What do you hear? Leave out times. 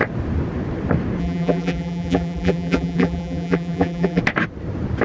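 Kitchen preparation sounds: scattered clicks and knocks of utensils and containers.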